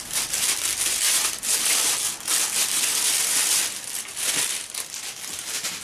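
A clear plastic packaging bag crinkling and rustling as it is handled and opened. It is loud and continuous for about four seconds, then turns into lighter, scattered crinkles.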